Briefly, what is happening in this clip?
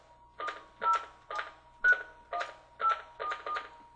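Telephone touch-tone (DTMF) keypad beeps: about ten short two-tone beeps keyed one after another at an uneven pace as a phone number is dialed, over a faint steady tone.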